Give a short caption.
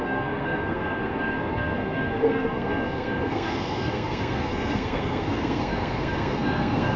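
Double-headed General Electric NR class diesel-electric locomotives, each with a V16 diesel, working a long freight train on a curve.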